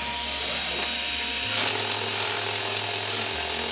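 Handheld rotary die grinder running steadily while it grinds the steel frame around a crack down to bare metal, preparing the spot for welding.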